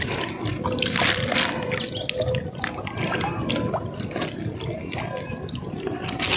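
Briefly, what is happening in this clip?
Water dripping and splashing as a wet fine-mesh fishing net is hauled and gathered in shallow pond water.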